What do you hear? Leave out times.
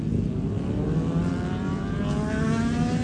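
BMW S1000RR-family superbike engines, inline-fours with Akrapovic exhausts, running over a steady low rumble.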